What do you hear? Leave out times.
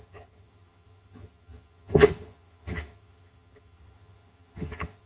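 Irregular handling noise: short clicks, knocks and rustles with a few dull low bumps, as the recording device is moved close against the sticks of a snake enclosure.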